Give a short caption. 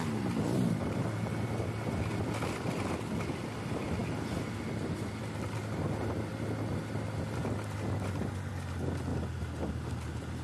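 Mitsubishi Canter diesel truck grinding up a steep grade, its engine under heavy load in a steady low drone.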